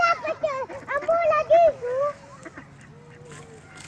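Domestic ducks quacking: a run of loud calls in the first two seconds or so, then quieter.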